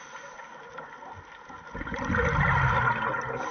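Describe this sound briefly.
Scuba diver breathing through a regulator underwater: a short thin hiss of inhaling.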